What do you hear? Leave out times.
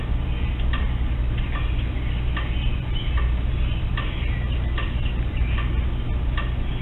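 Night ambience through an outdoor security camera's microphone.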